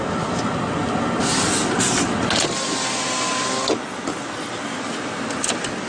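Car power window motor running for about three seconds, ending in a sharp knock, followed by a faint steady whine and a couple of lighter knocks.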